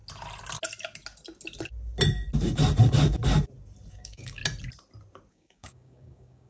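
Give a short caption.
Kitchen sounds in a run of short, abruptly cut clips: an orange squeezed by hand with juice splashing and dripping into a glass bowl, and later orange sauce stirred in a pan with a spatula.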